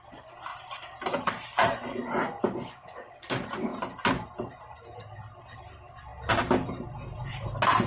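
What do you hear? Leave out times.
Irregular plastic clicks and knocks as the black plastic frame of an LED TV is worked loose and lifted off its metal back chassis.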